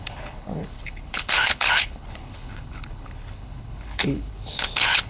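Canon EOS 3 SLR firing twice, about three seconds apart. Each release is a quick cluster of clicks from the mirror and shutter, fired at slow shutter speeds during a test of the shutter across its speeds.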